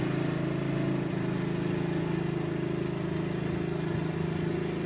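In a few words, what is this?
lawn mower engine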